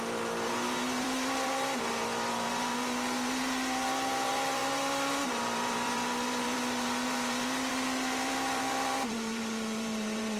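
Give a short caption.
Onboard sound of the Toyota TS040 Hybrid Le Mans prototype's V8 engine running at near-steady revs over a haze of wind and tyre noise.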